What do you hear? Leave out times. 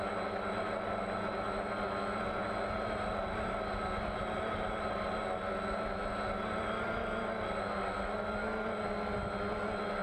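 Electric motors and propellers of a radio-controlled FPV model, heard up close from its onboard GoPro, running at a steady speed: a constant whine over a low rumble.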